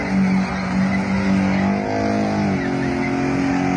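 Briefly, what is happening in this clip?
Volkswagen Golf hatchback spinning doughnuts: the engine is held at high, steady revs under continuous tyre screech.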